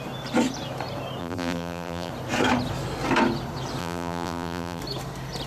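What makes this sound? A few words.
downpipe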